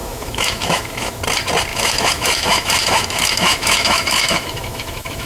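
Metal flour sifter being worked over a skillet, a rhythmic rasping of the blade against the mesh at about three or four strokes a second. The strokes start just under half a second in and stop about a second before the end.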